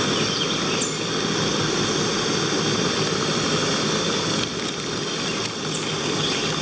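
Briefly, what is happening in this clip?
Backpacking gas canister stove burning under a pot of water, a steady hiss.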